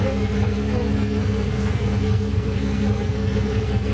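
BMW M30B35 3.5-litre straight-six with individual throttle bodies idling steadily, freshly swapped and running shortly after its first start.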